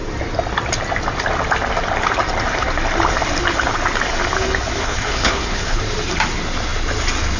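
A puri deep-frying in hot oil in a pan, sizzling and crackling as it puffs up while a metal slotted spoon works oil over it. The sizzle builds about half a second in, with a few sharp clicks from the spoon.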